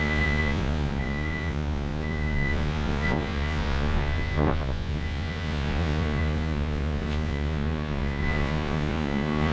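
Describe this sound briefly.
Heavy diesel engines of a SANY SY500 excavator and dump trucks running steadily under load.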